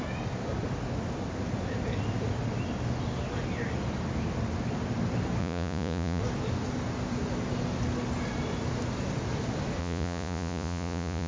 Riverside Park, Roswell Riverwalk Trail, Roswell, GA, USA - Riverside Park - A Bench By The River
A recording taken from a small wooden platform with a bench that overlooks the Chattahoochee. The water is so still that it's completely inaudible. Traffic from the nearby road is heard, as is the human activity emanating from riverside park. Some wildlife also made it into the recording, including a cardinal that nearly clipped my preamps with its chirp.
[Tascam Dr-100mkiii w/ Primo EM-272 omni mics, 120hz low cut engaged]